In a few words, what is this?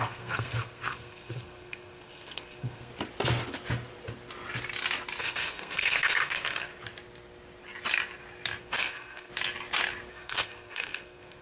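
spray can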